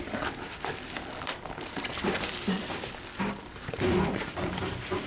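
Cardboard box and its bubble-wrapped contents being handled: scattered rustles and light clicks, one sharp click about a second in, and louder rubbing and shuffling from about three and a half seconds in as the box is tipped up.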